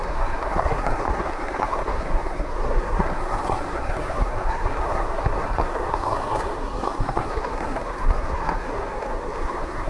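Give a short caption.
E-bike tyres rolling over a gravel road, a steady crackling rush mixed with wind rumbling on the moving microphone.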